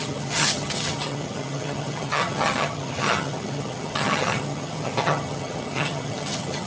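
Front fender of a Chevy C10 being handled and pressed into place against the body and radiator support, giving scattered clunks and scrapes, with sharper knocks about two, five and six and a half seconds in. A steady low hum runs underneath.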